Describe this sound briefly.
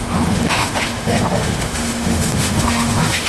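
Golden retrievers and their six-week-old puppies wrestling on dry leaves and grass: irregular scuffling paws and rustling leaves, with a few brief dog noises.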